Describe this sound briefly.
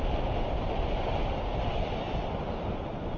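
Wind rushing over a handheld action camera's microphone during a tandem paraglider's descent.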